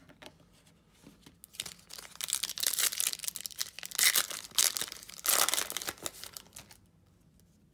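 A few light clicks of cards being handled, then the foil wrapper of a trading-card pack crinkling loudly as it is torn open by hand. The crinkling stops about six and a half seconds in.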